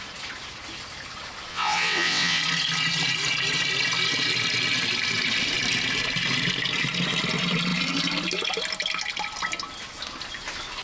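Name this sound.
pouring liquid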